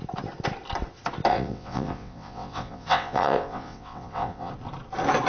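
Irregular faint clicks and knocks of a screwdriver working at a stripped, rusted-on screw in old cabinet hardware, with a few sharper clicks in the middle.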